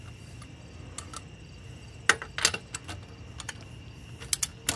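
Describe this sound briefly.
Click-type torque wrench and socket working the wheel's lug nuts: scattered sharp metal clicks and clinks.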